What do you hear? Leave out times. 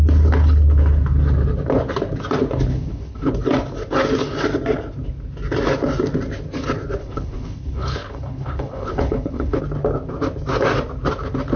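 Hands handling an LED bulb box and its packaging: irregular rustling, scraping and clicking, with a few low bumps against the table.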